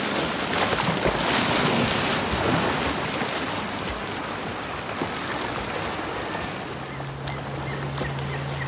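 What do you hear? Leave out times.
Sea water washing and splashing in the shallows, with wind buffeting the microphone.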